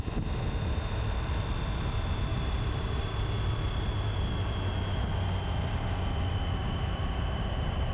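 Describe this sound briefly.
Triumph Tiger XCx three-cylinder motorcycle engine running at road speed under heavy wind rush on the bike-mounted microphone.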